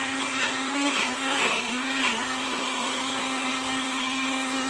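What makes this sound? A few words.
blender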